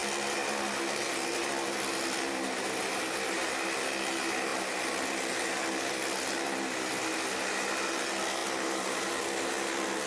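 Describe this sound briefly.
Several motorcycle engines running loud and steady without a break, held at a constant high speed as the riders circle the vertical wooden wall of a well-of-death drum.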